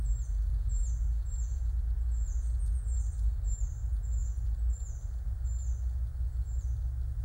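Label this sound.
bird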